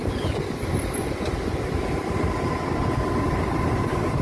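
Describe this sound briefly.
Outdoor street ambience dominated by wind buffeting the phone's microphone, an irregular low rumble.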